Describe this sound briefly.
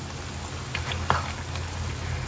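Tomato and minced-meat sauce sizzling in a frying pan.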